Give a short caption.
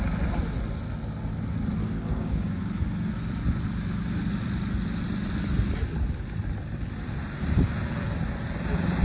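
DA-200 four-cylinder boxer engine of a 40%-scale Extra 330 LX model airplane running at low throttle while it taxis.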